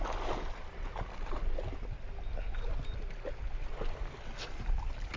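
A red drum being landed into a small boat: scattered knocks and splashy bursts of handling over a heavy low rumble of wind on the microphone.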